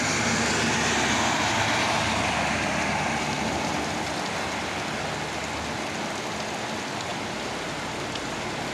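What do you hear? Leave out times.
Heavy rain falling steadily, with water pouring off a roof edge onto wet pavement, a continuous hiss.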